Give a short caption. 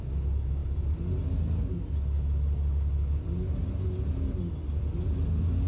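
Alexander Dennis Enviro400 double-decker bus heard from inside the lower deck while under way: a steady low engine and road rumble, with the engine note rising and falling several times as it pulls.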